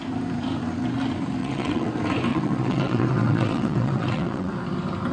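Model railway locomotive's electric motor running very slowly on low half-wave power from an H&M Clipper controller, a steady buzzing hum, with faint clicks now and then. The motor is noticeably noisy at this crawl.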